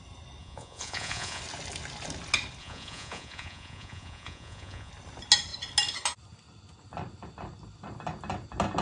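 Beaten egg and vegetable mixture poured into hot oil in a nonstick frying pan, sizzling, with a few sharp knocks about five and a half seconds in. After that, a metal spoon scrapes and taps in the pan as it spreads the mixture.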